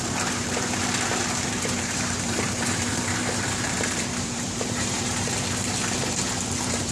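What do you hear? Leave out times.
Steady rush of heavy rain and running, gushing water, with a constant low hum underneath.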